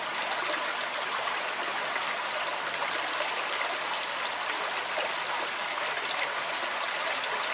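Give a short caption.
Small rocky forest stream running steadily over stones.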